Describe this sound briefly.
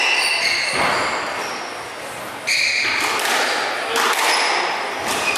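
Squash rally: the ball smacking off rackets and walls in irregular sharp hits, with rubber-soled court shoes squeaking on the wooden floor.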